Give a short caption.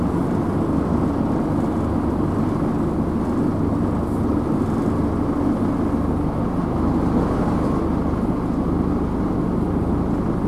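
Interior running noise of a Southern Class 313 electric multiple unit under way.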